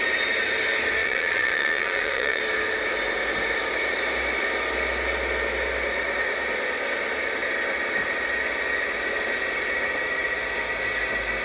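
An InterCity 125 (Class 43) diesel power car running steadily as it passes at low speed alongside a platform, heard under the constant hiss of an old VHS tape recording.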